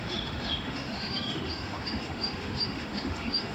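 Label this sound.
bird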